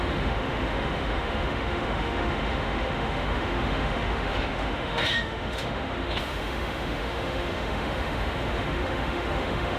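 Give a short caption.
Diesel locomotive-hauled passenger train running at the station: a steady engine hum under dense rail noise.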